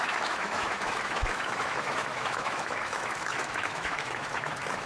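Audience applauding, a steady patter of many hands clapping, with one low bump about one and a half seconds in.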